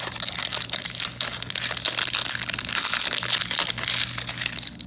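Foil wrapper of a trading-card pack crinkling and crackling densely as it is gripped and pulled open by hand.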